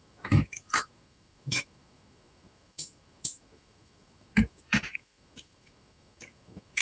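Scattered sharp clicks from a computer mouse and keyboard in use, about a dozen at irregular intervals with a quick run of clicks near the end, over near silence.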